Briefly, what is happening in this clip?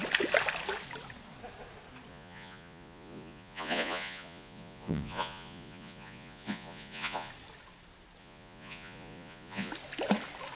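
Water splashing and dribbling in several short bursts.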